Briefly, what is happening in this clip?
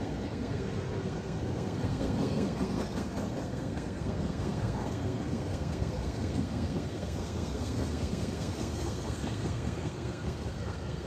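Freight cars of a long mixed freight train rolling past steadily at about 30 mph, a continuous loud noise of wheels on rail.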